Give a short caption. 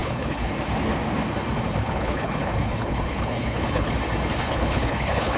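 Indian Railways passenger trains running at speed on parallel tracks, heard from an open carriage window: a steady rumble and clatter of wheels over rail joints, with a few sharper clacks.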